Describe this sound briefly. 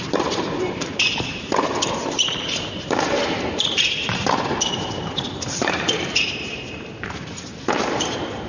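A long tennis rally on an indoor hard court: racket strikes and ball bounces in a steady back-and-forth rhythm, with short high squeaks between hits.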